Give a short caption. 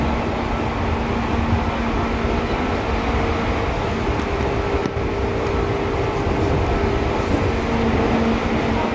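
Seibu 2000 series electric train running, heard from inside the car: a steady rumble of wheels on rail under even motor and gear tones.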